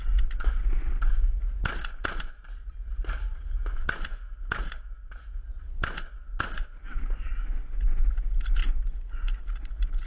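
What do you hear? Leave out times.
Pump-action shotgun fired many times in quick pairs and short runs. There are gaps between the strings while shells are hand-loaded into the magazine tube.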